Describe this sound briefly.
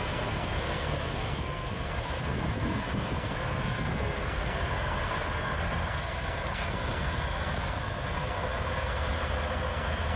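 Diesel engines of big-rig tractor-trailers rolling slowly past in a line, running steadily.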